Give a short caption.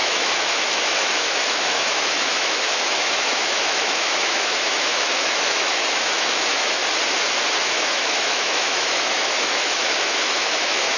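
Rushing water, a steady even hiss that does not change or break.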